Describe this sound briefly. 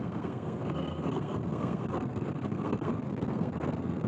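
Steady road and engine noise from a moving vehicle driving along a highway.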